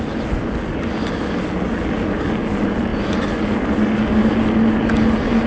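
Rockrider E-ST 900 electric mountain bike rolling downhill: wind and tyre noise, with a steady hum that grows louder and rises slightly in pitch over the last few seconds as the bike gathers speed.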